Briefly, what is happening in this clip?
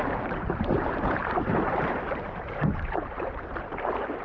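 Kayak on the water: paddle strokes and water splashing against the hull.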